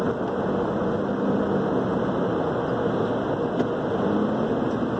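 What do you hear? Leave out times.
Steady car road noise heard from inside the cabin at highway speed: tyre rumble and engine hum.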